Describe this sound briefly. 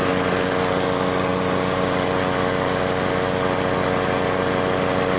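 Powersmart DB8621SH lawn mower's 209cc four-stroke engine running steadily under mowing.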